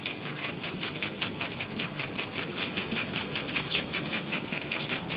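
Impact irrigation sprinkler ticking: a faint, fast, even run of ticks, about seven a second.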